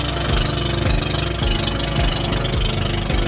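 Outrigger boat's engine running steadily under way, a loud, even drone with a regular low pulse.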